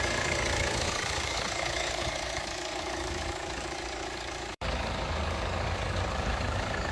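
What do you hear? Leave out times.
2011 Hyundai Tucson ix engine idling steadily, heard close up in the open engine bay.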